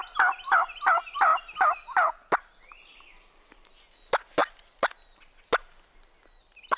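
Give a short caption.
Wild turkey gobbling repeatedly, four or five rapid rattling gobbles.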